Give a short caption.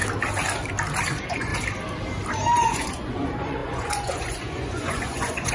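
Water splashing and sloshing in a plastic basin as a baby monkey is washed by hand, with a few short high cries from the monkey now and then.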